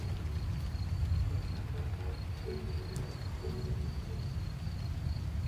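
Crickets chirping at night: a thin, high chirp repeated evenly several times a second, over a steady low rumble.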